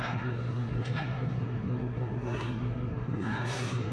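A lifter's sharp breaths under exertion, four of them about a second apart, while he presses an empty barbell. A steady low hum runs underneath.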